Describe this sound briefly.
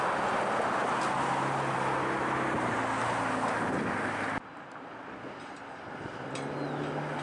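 Toronto CLRV streetcars running along street track amid passing car traffic.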